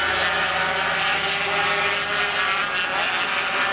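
Several 250cc two-stroke Grand Prix racing motorcycles running hard at high revs in a group, their engine notes overlapping.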